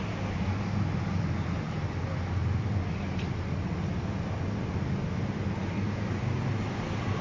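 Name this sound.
traffic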